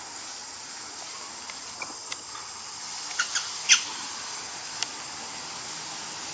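Forest ambience: a steady high insect drone, with three short, sharp high squeaks about halfway through and a fainter one a second later.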